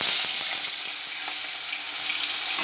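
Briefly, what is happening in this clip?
Marinated katla fish pieces sizzling in hot mustard oil in a kadai, with a spatula moving them.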